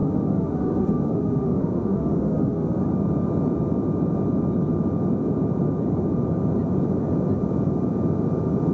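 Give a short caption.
Steady cabin noise inside a Bombardier CRJ900 in flight: an even rushing hum from the airflow and the rear-mounted GE CF34 turbofans.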